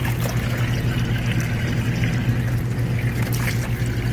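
A steady stream of water pouring from a hose into a plastic tub that already holds water, splashing continuously over a steady low hum.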